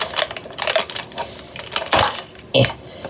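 Clicks and crackles of plastic toy packaging being handled and opened, with two louder snaps about two and two and a half seconds in.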